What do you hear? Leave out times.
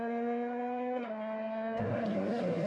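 Rally car engines at full throttle, the note climbing and dropping over and over through gear changes and braking.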